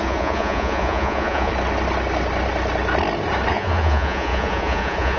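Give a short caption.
First-generation Dodge Ram 250's 5.9-litre 12-valve Cummins turbo-diesel running.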